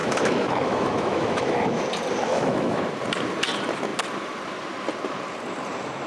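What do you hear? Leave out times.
Skateboard wheels rolling over concrete, a steady loud rolling noise, with a few sharp clacks of the board.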